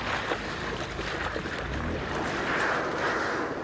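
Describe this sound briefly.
Open-sea ambience: wind and lapping water as an even steady hiss.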